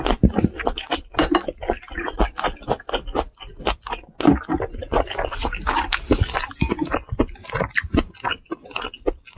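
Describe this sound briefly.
Close-miked eating: chewing ramen and stir-fried pork, with chopsticks clicking against bowls and dishes.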